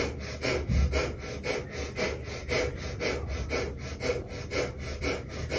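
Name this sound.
breathing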